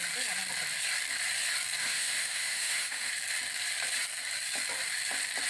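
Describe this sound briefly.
Chopped onions and green chillies sizzling in hot oil in a stainless steel pot, stirred with a wooden spatula that scrapes and knocks against the pot in quick, irregular clicks.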